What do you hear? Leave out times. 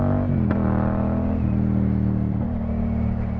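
Yamaha MT-07 parallel-twin engine under a helmet-mounted mic, accelerating through the gears.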